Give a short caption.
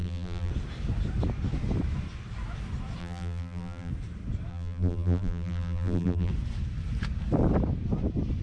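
Massey Ferguson 135's 2.5-litre three-cylinder diesel engine running steadily, with voices talking over it.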